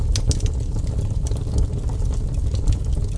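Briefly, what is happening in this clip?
Wood fire burning: a steady low rumble under many sharp crackles and pops at irregular intervals.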